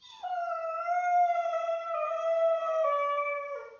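Pit bull puppy howling: one long howl that holds a steady pitch and dips and fades near the end.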